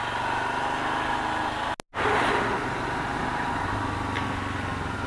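Royal Enfield Himalayan's single-cylinder engine running under way, heard from the rider's helmet camera. About two seconds in the sound breaks off for an instant, then comes back with a loud rush of noise that slowly fades, the engine still running underneath.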